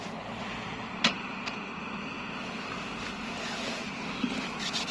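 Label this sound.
camping stove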